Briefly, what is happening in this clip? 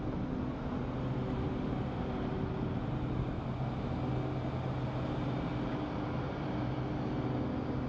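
Caterpillar diesel generator sets of 1250 kVA running steadily: a loud, even engine drone with a steady low hum.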